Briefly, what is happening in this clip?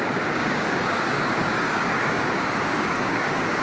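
A muddy flash-flood torrent rushing and churning, a steady, even noise of fast-moving water.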